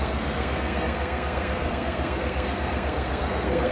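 Diesel freight locomotive hauling a container train, its engine running with a steady, rapidly pulsing low throb.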